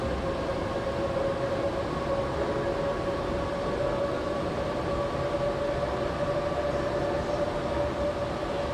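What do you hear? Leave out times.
Berlin U-Bahn G1/1E train running through a tunnel, heard from inside the car.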